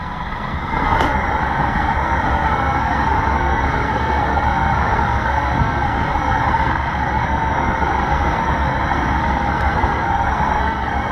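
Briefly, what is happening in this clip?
Engines of the high-speed catamaran Flying Cat 4 running as it moves off: a steady low drone with a high whine held on top, changing slightly a couple of times.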